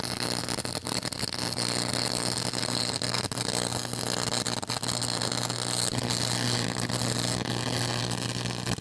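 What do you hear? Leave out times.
Electric arc in a homemade arc furnace, burning through molten rock salt: a loud buzz with a steady hum and a crackling hiss.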